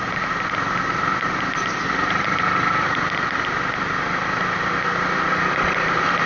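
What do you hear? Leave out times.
Steady, muffled driving noise of a vehicle moving through city traffic, with many small scattered clicks and rattles.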